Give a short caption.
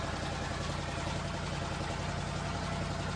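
Engine of a 1977 GMC 400 truck running as the truck drives, heard from inside the cab, its note changing in steps several times as it speeds up and slows.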